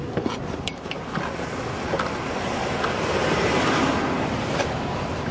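A car pulling away: a steady rush of engine and road noise that swells to a peak about three and a half seconds in, then eases. A few sharp knocks come from the phone being handled in the cabin.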